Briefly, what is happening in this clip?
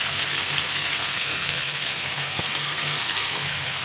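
Chopped fenugreek leaves sizzling in hot oil in a frying pan: a steady hiss that eases only slightly.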